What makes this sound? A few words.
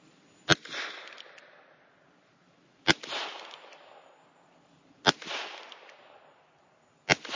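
revolver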